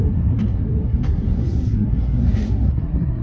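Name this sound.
rumble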